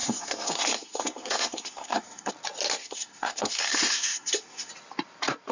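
Plastic shrink wrap crinkling and tearing as it is taken off a sealed Panini Playbook hockey card box, with sharp taps of the cardboard box being handled on a wooden desk. The crackle is irregular, with a thicker run of it about three and a half seconds in.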